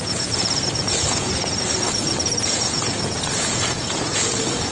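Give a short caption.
Footsteps on grass and soil as someone walks.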